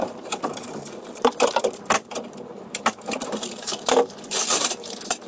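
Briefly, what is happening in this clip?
Irregular knocks, taps and clatter from timber roof-framing work on rafters, in several bunches of quick strikes with a few sharp, louder cracks.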